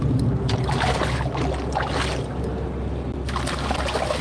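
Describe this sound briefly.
Wind and water lapping around a kayak.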